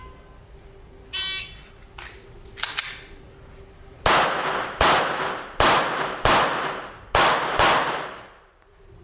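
A string of six gunshots about two-thirds of a second apart, each with a short echo trailing off, starting about three and a half seconds in. Fainter clicks and a brief metallic ring come before them.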